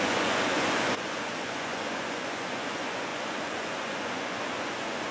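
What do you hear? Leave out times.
Steady rushing noise of ocean surf, even and without distinct wave breaks, coming up in steps.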